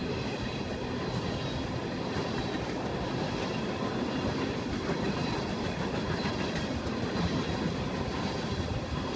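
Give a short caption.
Florida East Coast Railway freight train rolling past close by: a string of double-stack container cars, tank cars and open-top hoppers clattering over the rails in a steady rhythm, with a thin steady high-pitched tone over the rumble.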